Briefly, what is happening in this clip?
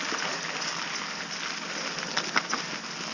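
Mountain bike tyres rolling and crunching over dry dirt and loose gravel on singletrack, a steady rushing noise with many small clicks and rattles from the bike over the bumps.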